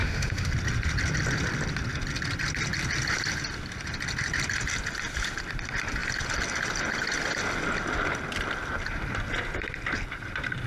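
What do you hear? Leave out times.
Sailboat under way at sea: water rushing along the hull and wind buffeting the microphone, with scattered short clicks and knocks from the boat.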